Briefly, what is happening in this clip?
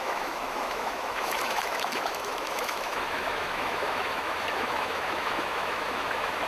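Shallow moorland stream running steadily over rocks.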